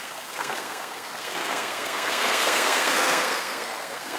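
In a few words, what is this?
ocean waves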